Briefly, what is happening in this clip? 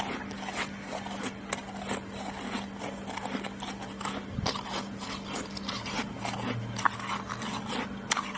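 Freezer frost being crunched and chewed, a run of irregular crisp crunches.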